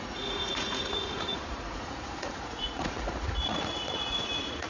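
Plastic jewellery display boxes clacking and knocking as they are handled, several sharp clacks with the loudest about three seconds in, over a steady market background din with a couple of thin high tones.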